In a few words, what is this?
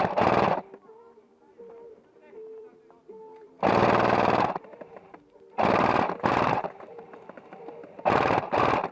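airsoft gun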